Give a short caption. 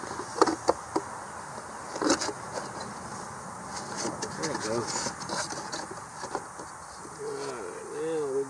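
Irregular sharp clicks, taps and knocks of a white plastic RV roof-vent lid being worked onto its aluminium hinge and frame.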